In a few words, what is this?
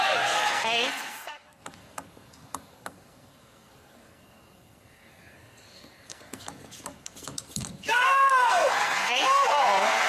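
cheering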